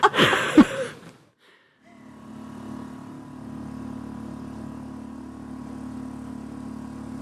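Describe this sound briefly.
Small boat's outboard motor running at a steady speed.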